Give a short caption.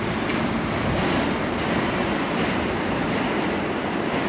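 New York City Subway train rumbling into an underground station and slowing to a stop.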